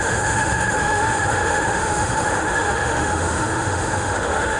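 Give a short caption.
Dirt late model race car's V8 engine running steadily, heard from inside the cockpit.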